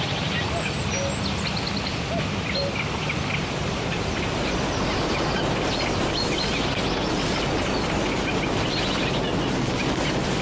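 Small songbirds chirping and giving short rapid trills now and then over a steady outdoor hiss, with a single sharp click near the end.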